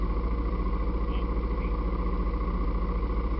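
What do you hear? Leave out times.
ATV engine idling steadily at an even pitch.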